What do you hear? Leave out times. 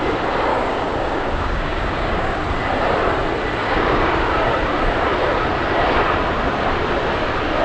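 Pratt & Whitney PW1100G geared turbofans of an Airbus A320neo on final approach to landing, a steady jet rush with a faint high whine.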